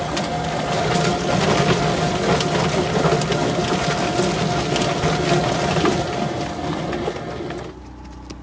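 Drum-style chicken plucker running, scalded birds tumbling and knocking against the rubber fingers as they are stripped of feathers, with water spraying from a hose nozzle into the drum. The motor hum and knocking cut off about eight seconds in.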